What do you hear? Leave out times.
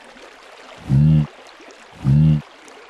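Steady sound of running water, like a flowing stream.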